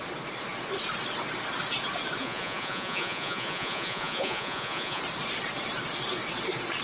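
Steady hiss of a webcam microphone, with a few faint small clicks from handling the lip gloss wand and tube.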